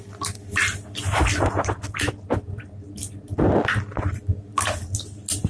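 Cape monitor lizard in shallow bath water: irregular small wet clicks and splashes, a few every second, over a faint steady hum.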